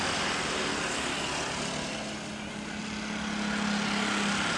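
Airbus A330-200 airliner's twin jet engines at take-off thrust during the take-off roll: a steady roar with a low drone that grows stronger about three seconds in.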